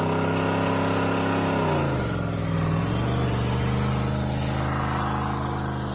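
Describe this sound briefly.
Pickup truck engine held at high revs during a peg-leg burnout, with one rear tyre spinning and smoking on the pavement.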